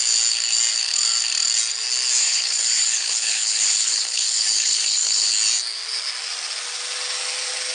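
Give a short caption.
A few handling knocks.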